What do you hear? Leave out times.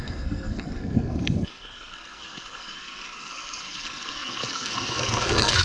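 Thermal pool water gurgling and bubbling, heard underwater.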